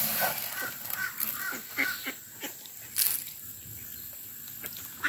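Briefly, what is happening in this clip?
Ducks and Canada geese calling while they feed.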